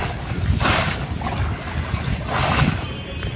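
Water swishing and sloshing around legs wading through floodwater, in a few swells, over a steady low rumble of wind on the microphone. A short thump comes near the end.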